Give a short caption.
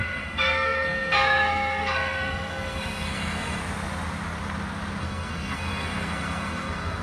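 Ferrari F430's V8 engine running at idle as the car creeps slowly forward, getting somewhat louder as it comes close.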